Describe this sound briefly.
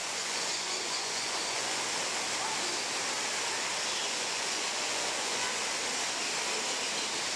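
Steady rushing of falling water, with a few short, high bird chirps scattered through.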